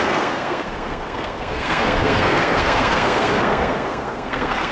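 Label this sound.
waves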